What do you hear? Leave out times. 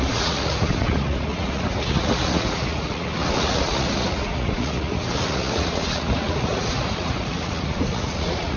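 Wind buffeting the microphone in gusts over the steady wash of choppy water past a moving boat.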